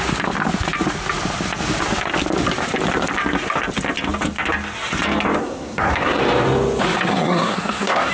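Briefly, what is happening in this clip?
Raw mutton shank pieces being pushed off an aluminium tray and dropped into a large aluminium cooking pot: a dense run of knocks and clatters of bone and meat on metal, with the tray scraping.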